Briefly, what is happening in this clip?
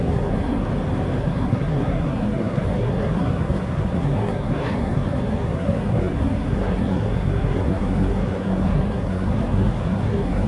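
Passenger ferry's engines running steadily at cruising power, a constant drone with a low hum and a rushing noise over it.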